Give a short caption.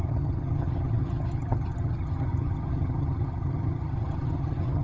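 Adventure motorcycle engine running steadily while riding along a gravel road, with small ticks of loose stones under the tyres.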